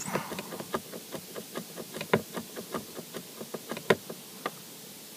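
BMW E60 instrument cluster's odometer reset button pressed over and over, a quick run of soft clicks at about four a second that stops shortly before the end. Each press steps the cluster's hidden test menu up by one number.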